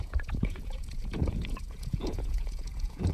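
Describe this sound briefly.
Underwater sound picked up by a diver's camera.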